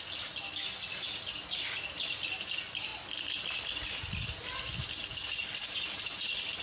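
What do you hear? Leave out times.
Outdoor ambience of insects and birds chirping in a steady, dense chorus.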